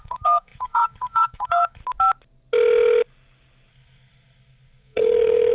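A touch-tone phone dialing a seven-digit number, about two to three beeps a second, followed by the ringing tone on the line: a short ring, then a steady two-second ring starting about five seconds in. The sound is thin, as if heard over a telephone line.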